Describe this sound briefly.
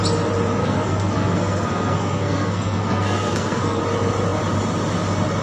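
Steady low mechanical hum with a background hiss.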